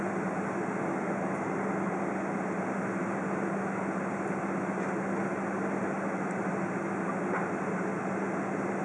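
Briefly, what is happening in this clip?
Steady hum of a Boeing 777-200's GE90 jet engines at low taxi power, heard inside the passenger cabin.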